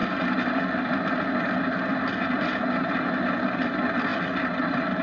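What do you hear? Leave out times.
Steady rushing and droning of a downhill go-kart running fast on asphalt, from wind and the wheels rolling on the road. It keeps an even level with no changes.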